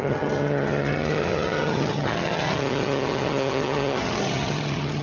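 Engine of Big Red, a 2,000-horsepower 1969 Camaro race car, accelerating hard. Its pitch climbs, drops sharply about two seconds in as it shifts gear, climbs again, then falls away near the end.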